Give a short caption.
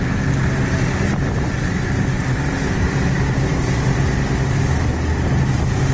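Twin Yamaha 200 outboard motors running at a steady speed, with water rushing and churning in the boat's wake.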